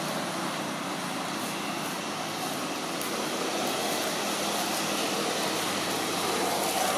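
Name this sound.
road traffic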